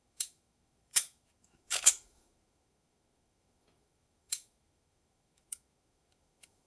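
Sharp mechanical clicks from a Glock-pattern PSA Dagger pistol as its controls are worked: three loud clicks in the first two seconds, the last one doubled, then a single one about four and a half seconds in and two fainter ones near the end.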